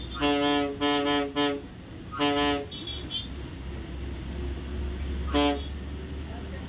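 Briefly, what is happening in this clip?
Ashok Leyland bus's horn sounding in short blasts over the diesel engine and road noise in the cab.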